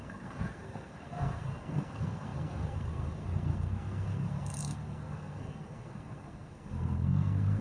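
Street traffic: a steady low engine rumble from passing vehicles. There is a brief hiss about four and a half seconds in, and the rumble swells louder near the end.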